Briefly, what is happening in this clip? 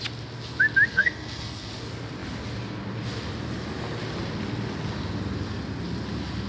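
Steady hiss of water from a garden hose spraying onto a wet marble floor.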